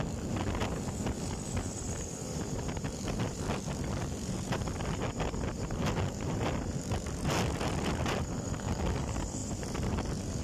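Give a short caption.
Heavy wind noise buffeting the microphone of a camera on a moving motorcycle, over the engines of a group of motorcycles cruising.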